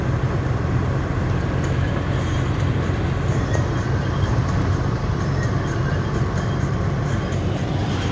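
Steady cabin noise of a moving car: a low engine hum under the hiss of tyres on a wet road.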